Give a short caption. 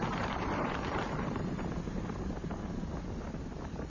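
Yamaha automatic scooter engine pulling away.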